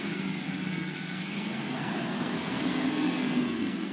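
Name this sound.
garbage truck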